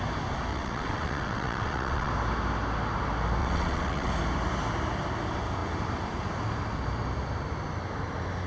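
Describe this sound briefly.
Steady road-traffic noise from passing cars.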